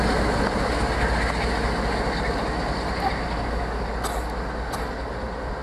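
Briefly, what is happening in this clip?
Class 47 diesel locomotive's Sulzer twelve-cylinder engine thrashing at full power as the locomotive runs light through a station.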